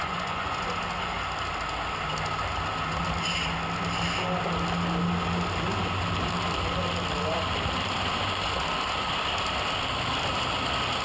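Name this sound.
model train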